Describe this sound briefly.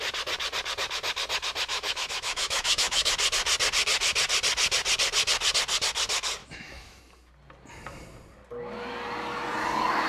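A 60-grit sanding block scrubbing the epoxy-coated wood of a kayak seat, with fast, even strokes cutting back the fish-eye dimples.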